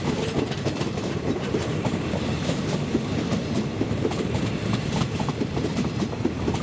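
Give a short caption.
Train of passenger coaches rolling past close by, wheels clacking over the rail joints with a dense rattle.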